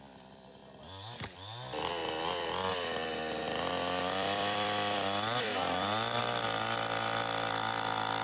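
Petrol two-stroke chainsaw coming in about a second in. It revs up and down several times, then holds at steady high revs.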